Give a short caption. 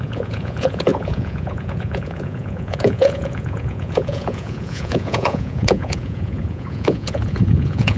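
Water lapping against a small wooden boat, with scattered knocks and clicks as fishing line and tackle are handled on board.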